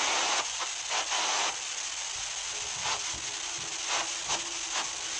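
Steady hiss and crackling static from a phone video call whose connection is breaking up, with irregular short bursts of noise and no intelligible speech.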